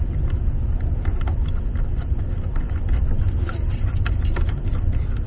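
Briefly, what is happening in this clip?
Small plastic clicks and taps as a monitor's mirror-mount bracket is fitted and handled, over a steady low rumble.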